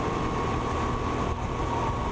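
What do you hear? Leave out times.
Four-stroke 270 cc kart engine running hard on a lap. Its note falls and climbs again a few times as the kart slows for corners and accelerates out, over a steady rush of wind on the microphone.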